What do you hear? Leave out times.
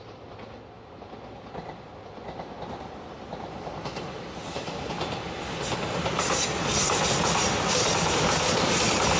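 Limited express electric train passing at speed, its wheels clattering rapidly over rail joints.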